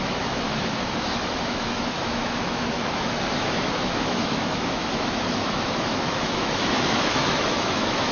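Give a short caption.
Steady rushing wash of ocean surf breaking on the shore.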